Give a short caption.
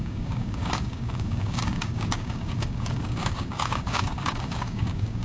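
Rubik's cube being turned rapidly by hand, its plastic layers clicking and clacking in bursts of quick turns with short pauses between, over a steady low room hum.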